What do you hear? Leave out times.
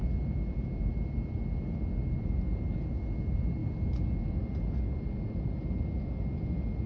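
Passenger airliner cabin noise on the approach to landing: a steady roar of engines and rushing air heard from inside the cabin, with a thin, steady high whine running through it.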